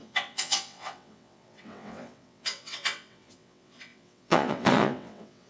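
Metal clinks and clicks of a small hand wrench on the bolts of a Taco 1900 series pump's cast-iron bracket as it is fastened back onto the motor. The clicks come in a quick cluster at first, then a few more, with a louder clatter of metal about four and a half seconds in.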